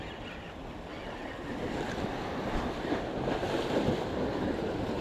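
Surf breaking and washing over shoreline rocks, swelling louder about one and a half seconds in, with wind on the microphone.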